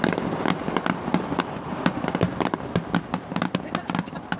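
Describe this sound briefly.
Fireworks finale.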